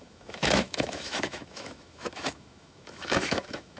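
Handling noise from a VHS tape in a cardboard slipcover being turned over in the hand: brief rustles and taps, with two louder knocks, one just under a second in and one near the end.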